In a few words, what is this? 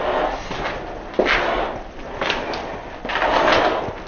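breathing, footsteps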